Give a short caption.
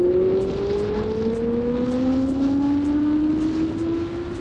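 Kawasaki Z900's inline-four engine with an aftermarket slip-on exhaust can, under way on the road. It starts with rumbling wind and road noise.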